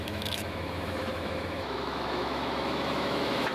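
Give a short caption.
John Deere tractor's engine running steadily as its front-loader hay spear is driven forward.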